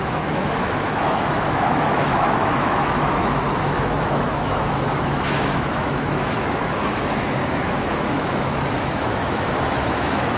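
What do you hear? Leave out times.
Steady city-street traffic noise: the hum of cars and buses going by on the road.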